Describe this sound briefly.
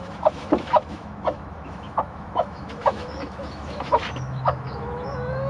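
Mother hen clucking to the duckling she is raising.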